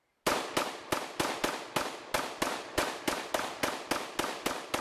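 WASR-10 AK-47 rifle in 7.62×39 mm, fired one-handed, letting off a rapid string of about sixteen semi-automatic shots at roughly three to four a second. The string starts about half a second in.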